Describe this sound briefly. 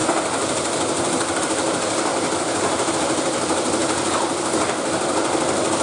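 Belt-driven plastic crushing machine (granulator) running and chopping scrap plastic: a steady motor hum under a dense, continuous clatter of blades and plastic pieces.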